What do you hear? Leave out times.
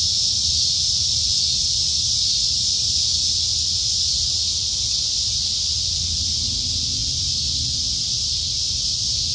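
Chorus of many cicadas singing together: a continuous, even high-pitched buzz that holds steady without a break.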